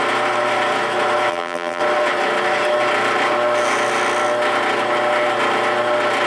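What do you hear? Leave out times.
Benchtop drill press running steadily, its motor giving a constant hum, while two small holes are drilled into a level gauge (inclinometer) set on wood blocks.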